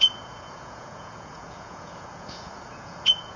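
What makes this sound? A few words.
blackbird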